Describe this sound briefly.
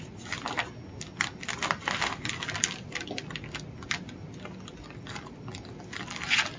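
Sterile suction catheter package crinkling and crackling as it is opened and handled, a run of short irregular crackles.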